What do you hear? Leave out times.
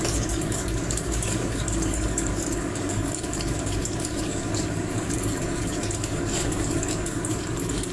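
A steady machine hum, even throughout, with a few faint clicks.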